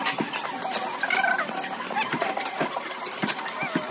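Busy barbecue-restaurant ambience: background chatter with frequent short clicks and clinks from the tables.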